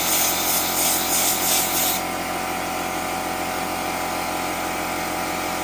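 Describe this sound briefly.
Porter-Cable pancake air compressor running steadily.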